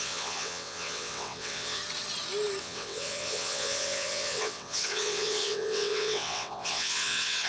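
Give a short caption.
Electric motors and gearboxes of a Huina radio-controlled excavator whining in short spells, each rising, holding and falling in pitch as the boom, arm and bucket move, over a gritty mechanical rattle.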